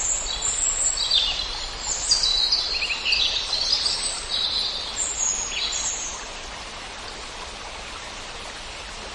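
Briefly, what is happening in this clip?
Songbirds chirping and singing over a steady rush of flowing water.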